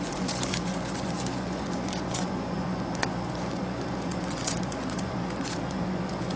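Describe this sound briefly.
Unboxing handling noise from a small cardboard accessory box and the tissue paper wrapped around the item.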